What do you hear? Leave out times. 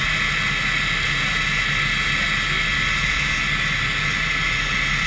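Helicopter in flight heard from inside its cabin: a steady high whine over a constant low drone, unchanging throughout.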